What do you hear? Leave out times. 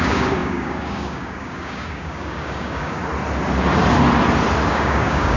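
Road traffic.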